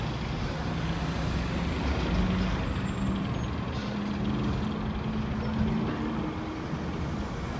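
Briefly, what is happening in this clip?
Engine of a Crane Carrier cab-over garbage truck with a Wayne Curbtender side-loader body, running as the truck drives up the street.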